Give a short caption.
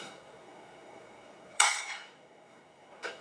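Metal tongs clinking against glassware as chunks of beef are picked out of a glass baking dish and dropped into glass canning jars.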